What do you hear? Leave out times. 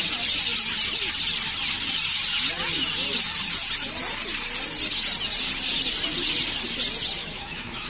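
A colony of weaver birds chattering.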